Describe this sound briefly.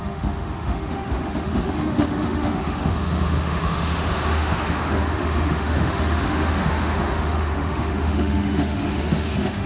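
Diesel railcars' Mercedes OM444 V12 engines working as the train pulls away from the platform.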